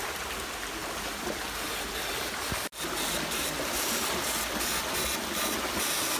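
Stream water rushing over rocks in a small cascade, a steady hiss. A brief cut just after two and a half seconds in; after it the rush is louder and swells repeatedly.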